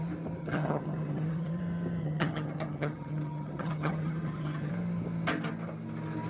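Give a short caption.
Komatsu PC210 hydraulic excavator's diesel engine running steadily under digging load, with irregular knocks and scrapes from the bucket working the sand.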